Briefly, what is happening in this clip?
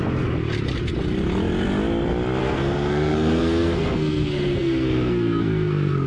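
Small gas dirt bike engine running as it is ridden, its pitch climbing and dropping several times as the throttle is opened and eased off.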